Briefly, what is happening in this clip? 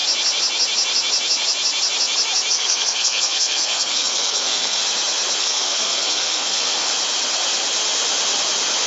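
A loud chorus of cicadas singing in the trees, a dense high buzzing drone.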